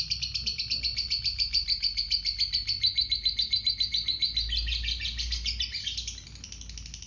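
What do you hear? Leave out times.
Caged lovebird giving its long ngekek: a fast, unbroken chattering trill, high-pitched.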